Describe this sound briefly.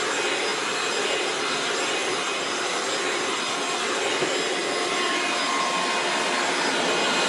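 Loftek cordless handheld car vacuum running steadily with its brush attachment over carpet, sucking up cracker crumbs and grass bits.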